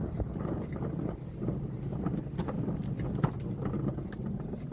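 Plastic wheelie bin being rolled over asphalt: a continuous rough rumble from its wheels, with rattles and a sharper knock about three and a half seconds in.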